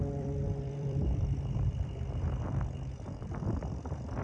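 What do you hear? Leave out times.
Wind buffeting the microphone of a moving e-bike, with rolling noise underneath.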